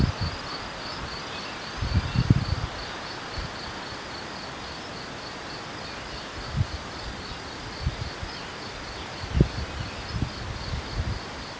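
A cricket chirping steadily, a regular run of short high chirps several times a second. Low rumbling bumps on the microphone come and go, loudest near the start and about two seconds in.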